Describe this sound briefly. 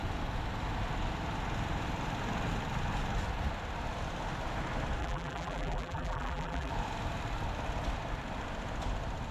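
A vehicle driving: a steady low rumble of engine and road noise.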